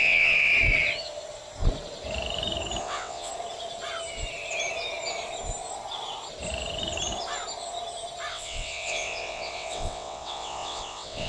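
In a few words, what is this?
birds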